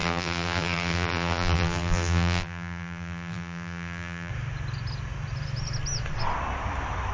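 Cauliflower stalks and leaves cracking and crunching with sharp snaps for about three seconds. It then cuts abruptly to a quieter outdoor background with a low steady hum, and a small bird gives a quick run of short high chirps.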